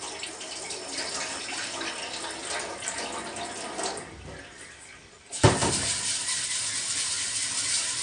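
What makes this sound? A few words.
water tap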